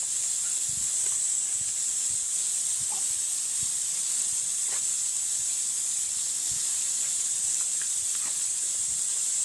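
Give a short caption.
Garden hose nozzle spraying a jet of water: a steady, high hiss, with faint scattered thumps underneath.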